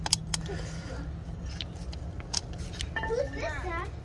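A few light clicks and scrapes of a metal pick and fingers working the o-ring in the groove of a diesel's oil filter cap, over a low steady hum.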